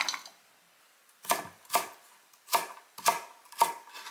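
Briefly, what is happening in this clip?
Kitchen knife chopping vegetables on an end-grain wooden cutting board.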